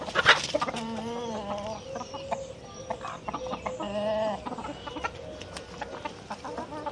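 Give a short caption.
A backyard flock of chickens clucking and calling.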